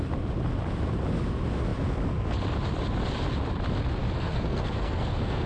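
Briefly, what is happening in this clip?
Steady wind rush buffeting an exposed microphone, over the low rumble of a vehicle and its tyres at highway speed on a bridge deck.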